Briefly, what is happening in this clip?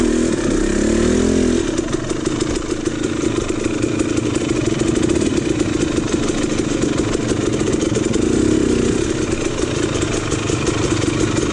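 KTM 300 two-stroke dirt bike engine running at low revs on a rocky trail.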